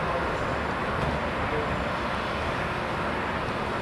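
Steady, unbroken engine drone from the crane holding the suspended locomotive boiler, strongest in the low end, with no distinct knocks or clanks.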